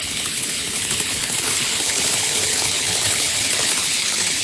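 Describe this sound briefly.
N-gauge model train running past on the layout's track.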